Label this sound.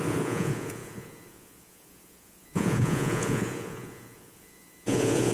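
handling noise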